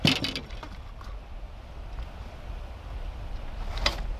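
Wind buffeting the microphone with a steady low rumble. Two short, sharp handling knocks or splashes break through it, one just after the start and one near the end.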